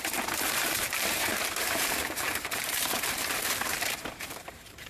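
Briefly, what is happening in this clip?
Dry leaves rustling and crackling in several long bouts, with quieter gaps between them.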